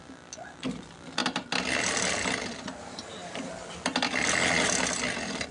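Yamaha Jupiter Z engine's exposed clutch and gear train turned over by hand through the rear wheel in gear, giving a rough ratcheting 'krek-krek' with clicks and two longer grinding spells. It sounds as if something inside is broken.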